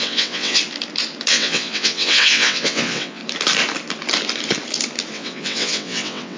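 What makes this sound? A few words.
card pack wrapper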